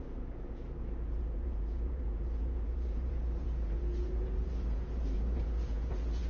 S-Bahn, Am Hauptbahnhof, Frankfurt am Main, Deutschland - S-Bahn to the airport
Ride to the airport in a very empty train...
Hessen, Deutschland, 24 April 2020